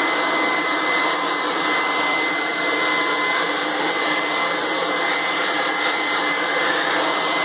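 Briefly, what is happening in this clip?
Craftsman leaf blower running steadily at full power: a dense rush of air with a steady high whine on top, blowing dust out of an open computer case.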